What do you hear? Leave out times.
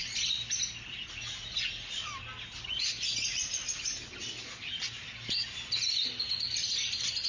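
A flock of caged budgerigars chattering and warbling nonstop, a dense stream of rapid chirps with no pauses. This is the busy warbling that male budgies use in courtship and that is played to get budgies breeding.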